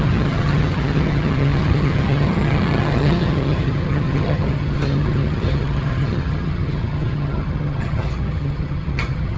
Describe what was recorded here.
In front of the supermarket, Traffic Sound